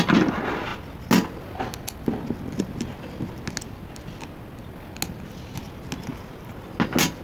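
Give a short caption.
Sharp clicks and taps from handling a plastic two-pin plug and a pair of pliers on a tabletop, about half a dozen spread apart.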